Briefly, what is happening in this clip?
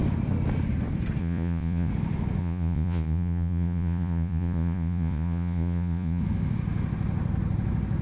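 Yamaha V Star 650 Custom's air-cooled V-twin engine running steadily while cruising.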